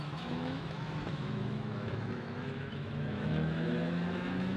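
A pack of GT race cars driving past, several engine notes overlapping and rising and falling together.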